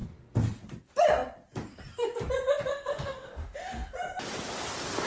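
A person laughing, with a few short thumps at the start. Near the end comes a loud hissing noise lasting about a second, which then cuts off.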